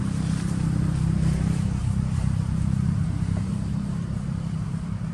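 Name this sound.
vehicle engine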